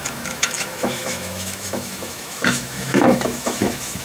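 Handling noise from a field-stripped Glock 17 pistol: light rubbing and small clicks of the polymer frame in the hand. A single knock comes about two and a half seconds in, then a louder cluster of knocks as the parts are set down on the table and picked up.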